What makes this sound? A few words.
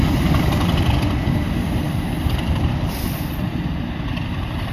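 diesel locomotive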